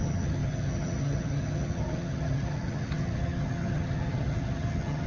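Running noise inside a JR West 223 series 2000 electric multiple unit under way: a steady low rumble of wheels on rail, with a faint high whine that rises slightly in pitch.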